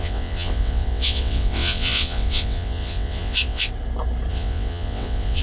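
Knife slicing raw steak on a plate: faint scraping and small ticks, with two sharp clicks of cutlery against the plate about three and a half seconds in. A low steady hum runs underneath.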